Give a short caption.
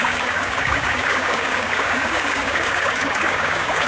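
Shallow stream rippling steadily over stones.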